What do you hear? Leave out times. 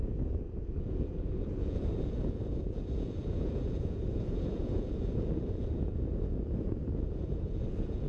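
Steady low rush of wind buffeting a helmet-mounted microphone while riding a Yamaha NMAX scooter at road speed.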